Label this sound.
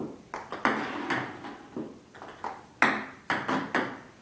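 ping pong ball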